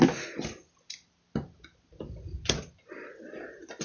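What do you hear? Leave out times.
Scissors snipping and scraping at the edge of a cardboard Lego box to cut it open, with irregular sharp clicks and rustles of hands on the box.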